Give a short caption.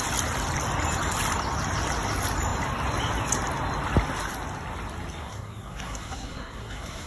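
Kayak paddling on a calm river: paddle blades splashing and dripping, with a few sharp knocks of the paddle against the hull.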